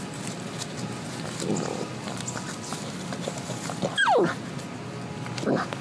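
Labrador puppy giving one sharp, high yelp that slides steeply down in pitch, followed by a few short, lower yips near the end.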